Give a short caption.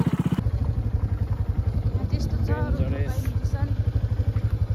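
Motorcycle engine running under way, its exhaust pulses close and steady, rising and easing as the bike is ridden over a rough dirt track.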